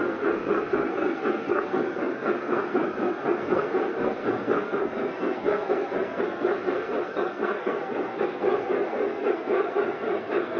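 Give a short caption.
Lionel O-gauge model of a Rio Grande 4-6-6-4 Challenger steam locomotive running under load with a coal train. Its sound system gives a steady, rapid chuff over the running noise of the locomotive and cars on the three-rail track.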